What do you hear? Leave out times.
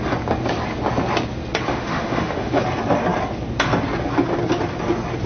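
Commercial kitchen clatter.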